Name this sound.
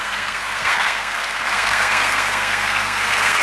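applause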